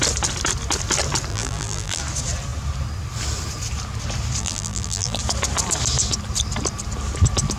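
Baby macaque chewing food with quick wet clicks and smacks in clusters, with one sharper click about two seconds in, over a low steady rumble.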